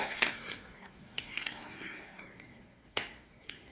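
A few sharp clicks over faint rustling. The loudest click comes right at the start and another sharp one just past three seconds in.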